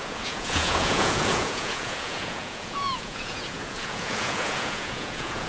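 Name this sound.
ocean waves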